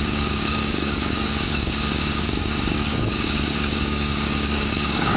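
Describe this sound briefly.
Motorized bicycle's two-stroke engine, a YD-100-type top end on a Phantom 85 bottom end, running steadily.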